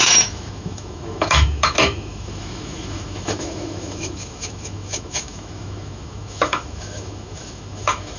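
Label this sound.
grinder parts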